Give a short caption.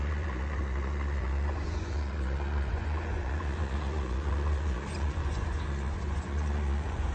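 Heavy diesel engines of earthmoving machines running with a deep, steady hum, the engine note rising and falling slowly.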